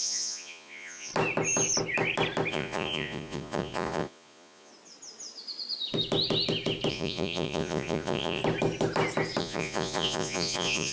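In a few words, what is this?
hammer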